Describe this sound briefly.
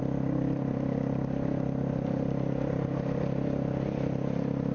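Motorcycle engine running on the move, its pitch stepping up and down several times as the rider shifts gears and eases on and off the throttle, over a steady hiss of wind and wet road.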